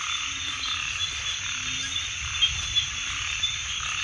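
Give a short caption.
A night chorus of frogs calling.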